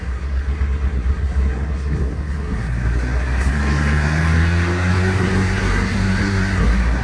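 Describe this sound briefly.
Isuzu Elf minibus's diesel engine working hard under load, loud, its pitch stepping up and down as it climbs.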